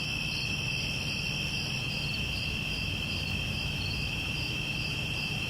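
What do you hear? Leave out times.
Crickets chirring without a break: one continuous high trill and a higher chirp that pulses evenly, over a faint low hum.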